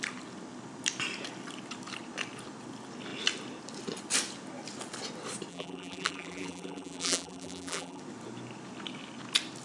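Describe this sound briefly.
Eating sounds: irregular crackling and sharp clicks as sauce-coated, head-on black tiger shrimp are pulled apart and peeled by hand, with wet chewing in between.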